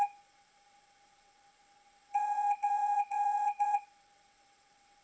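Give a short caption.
Morse-code beeps at one steady pitch from a small speaker: three short tones.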